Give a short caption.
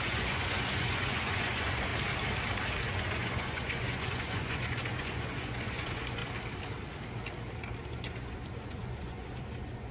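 HO scale model passenger train of heavyweight cars rolling along the track: a steady rolling rumble of small metal wheels on rail.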